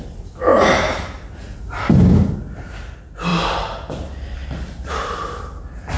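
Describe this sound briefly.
A man breathing hard from exercise.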